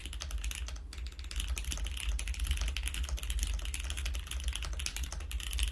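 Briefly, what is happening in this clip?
Continuous fast typing on a mechanical computer keyboard: a dense clatter of key presses, broken by a handful of brief pauses.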